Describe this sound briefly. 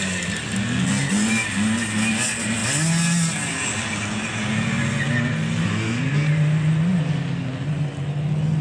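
Off-road motorcycle engines revving up and down as riders work along a dirt course.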